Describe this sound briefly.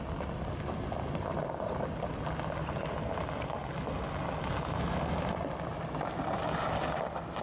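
Ford F350 Super Duty's 6.2-litre gas V8 running, its pitch rising and falling a few times.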